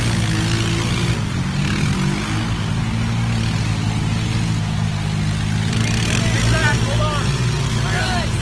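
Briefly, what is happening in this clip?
Several ATV engines running and revving under load as a four-wheeler stuck in deep mud is pulled by a tow strap from two other ATVs.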